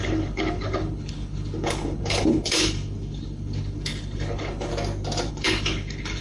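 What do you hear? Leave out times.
Sump bolts being spun down by hand with a screwdriver-handle driver on a long extension: irregular runs of light metal clicks and taps as the tool turns.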